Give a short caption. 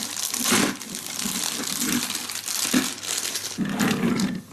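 Plastic packaging crinkling and rustling, with a dense run of clicks, as the boxed Plarail toy train is unpacked.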